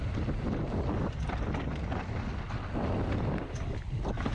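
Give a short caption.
Wind buffeting an action camera's microphone during a mountain bike descent, with tyres running over a rough trail and frequent short clatters and knocks from the bike.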